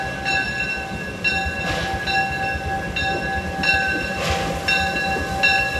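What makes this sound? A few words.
steam locomotive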